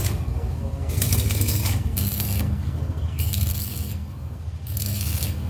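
Stick (arc) welding on a steel truck muffler: the arc crackles and sizzles in short bursts of about half a second to a second, about five times, as the arc is struck and broken to weld up the muffler's broken side. A steady low hum runs underneath.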